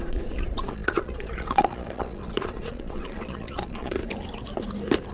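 Close-up wet crunching and chewing of clay pot pieces coated in a wet paste: irregular sharp crackles among wet mouth sounds.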